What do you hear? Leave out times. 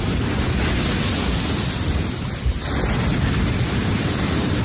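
Ocean surf breaking and washing up over a sandy beach, a steady rushing noise that grows louder through the stretch.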